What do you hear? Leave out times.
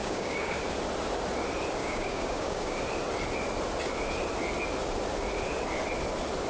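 A small animal calling steadily.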